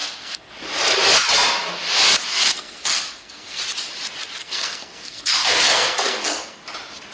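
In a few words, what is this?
adhesive tape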